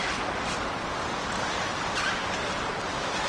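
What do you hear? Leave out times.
Steady rushing outdoor noise of wind and water.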